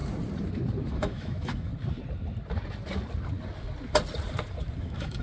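Wind buffeting a phone microphone on an open boat at sea, a low, steady rumble, with scattered light taps and one sharp click about three and a half seconds in.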